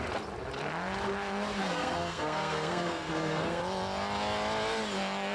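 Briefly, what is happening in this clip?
Rally car engine running hard at high revs over a noisy rush of tyres on snow. The engine note holds high with small rises and dips.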